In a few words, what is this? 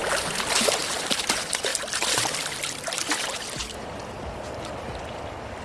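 fish splashing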